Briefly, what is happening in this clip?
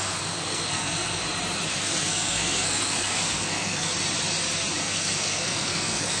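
Numatic Henry cylinder vacuum cleaner running steadily, air hissing through its hose and tool over a low motor hum.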